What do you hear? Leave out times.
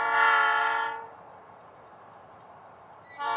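GP35 diesel locomotive's multi-note air horn sounding the grade-crossing signal: two long blasts, one short.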